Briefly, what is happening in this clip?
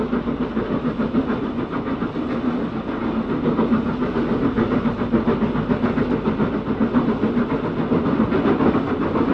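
Bulleid Pacific steam locomotive working a train at speed.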